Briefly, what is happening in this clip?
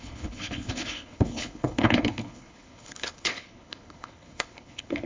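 Transfer tape being rubbed down with a felt-edged plastic squeegee over vinyl on a small acrylic blank.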